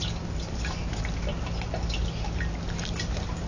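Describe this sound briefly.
House sparrows bathing in a shallow bird bath: scattered small splashes and drips of water.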